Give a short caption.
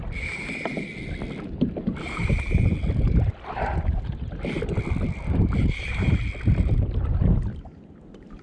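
Fishing reel's drag buzzing in several bursts as a big giant herring takes line, over a heavy low rumble of kayak and water noise.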